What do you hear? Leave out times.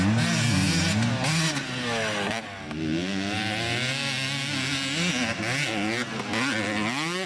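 Dirt bike engine being ridden hard, its pitch rising and falling again and again with throttle and gear changes.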